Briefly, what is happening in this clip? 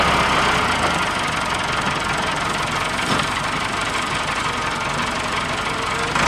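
Tractor diesel engine running as it works a plastic-mulch corn planter.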